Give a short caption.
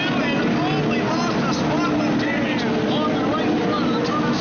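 A field of NASCAR Camping World Series race trucks running laps on a dirt oval, their V8 engines blending into a loud, steady drone, heard from the grandstand with spectators talking nearby.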